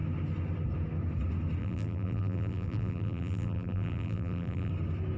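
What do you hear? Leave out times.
Light rail car running along its track, heard from inside the cabin: a steady low rumble of wheels and motors.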